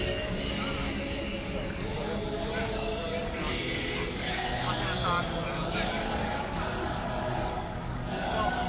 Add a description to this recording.
the event against nuclear power, Sony PCM D50 + Soundman OKM II